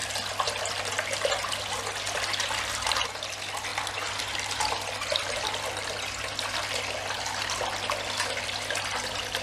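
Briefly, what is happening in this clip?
Water of a Geyser Peak garden fountain bubbling up from its jet and splashing down over the faux-rock tiers in a steady splash, with a faint steady hum underneath.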